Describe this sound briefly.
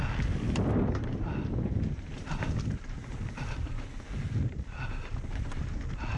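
Wind buffeting the microphone of a camera moving fast along a dirt singletrack, with the rattle and scattered sharp clicks of bike tyres over loose dirt and stones.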